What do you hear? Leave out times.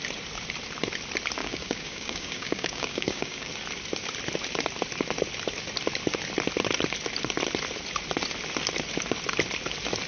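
Steady rain: a constant hiss with many individual drops landing close by as irregular sharp ticks.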